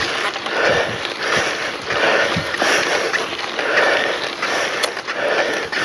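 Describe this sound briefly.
Mountain bike climbing a dirt track.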